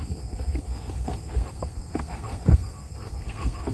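Feet working into rubber rain boots on a doormat over a wooden porch: irregular soft thumps and scuffs, the loudest near the end, over a low rumble.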